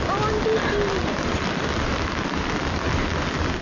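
Steady rain falling, an even hiss, with a faint voice about half a second in. The sound cuts off suddenly just before the end.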